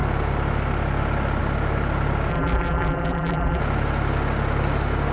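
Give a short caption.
A motor running steadily at one constant speed: a low, even drone with a thin steady whine above it.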